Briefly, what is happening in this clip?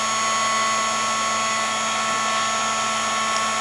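Craft heat tool running continuously, a steady motor whine with a constant high hum, blowing hot air onto cardstock petals to curl them.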